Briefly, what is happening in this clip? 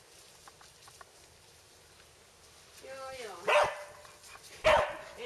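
Border collie barking.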